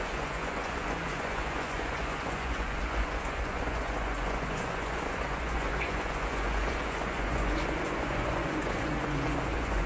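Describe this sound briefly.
Heavy typhoon rain falling steadily, drops splashing on a wet floor in an even hiss.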